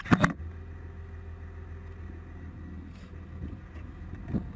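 A burst of rattling knocks in the first half second, then a steady low drone of aircraft engines heard from inside the C-130J's hold.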